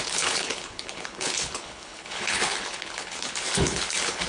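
Plastic mushroom grow bags packed with sawdust crinkling and rustling as they are pushed down into a pressure canner, with a soft bump near the end.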